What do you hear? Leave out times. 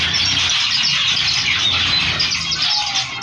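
A flock of zebra finches chirping continuously, many short, high calls overlapping.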